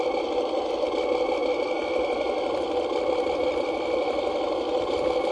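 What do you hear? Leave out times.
Drivetrain of a Cross RC KrAZ 260 6x6 radio-controlled truck running at a slow, steady crawl, with a steady whine from the motor and gears.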